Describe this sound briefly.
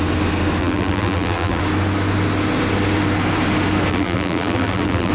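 Heavy construction machinery engine running steadily, a constant low hum.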